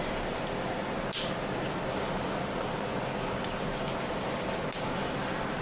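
Steady low room hum with two short, sharp clicks about three and a half seconds apart.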